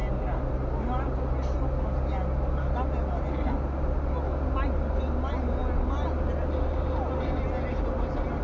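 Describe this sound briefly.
Car driving on the road, heard from inside the cabin: a steady low rumble of engine and tyres.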